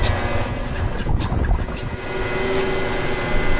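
A CWT crankshaft balancing machine starts spinning a small-block crankshaft fitted with bob weights up to its 500 RPM balancing speed. A high-pitched whine with a few clicks lasts about two seconds as it spins up, then gives way to a steady hum.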